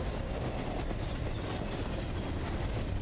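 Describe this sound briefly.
Double-stack intermodal container train's well cars rolling past close by: a steady, loud rumble and rattle of steel wheels on the rails.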